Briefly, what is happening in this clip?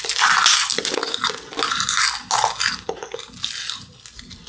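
Close-up crunching and chewing of crisp wafer flying saucer candies bitten off a candy necklace, in irregular bites.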